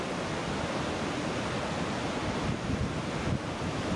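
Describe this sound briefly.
Pacific Ocean surf breaking steadily in a continuous wash of white water, with wind buffeting the microphone in low gusts.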